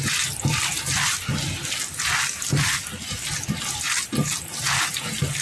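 A gloved hand squeezing and mixing cooked rice stuffing with onion and peppers in a glass bowl: soft, irregular squishing and rustling, with a light knock about two and a half seconds in.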